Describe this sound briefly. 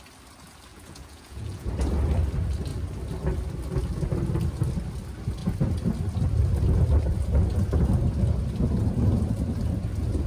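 Steady rain falling.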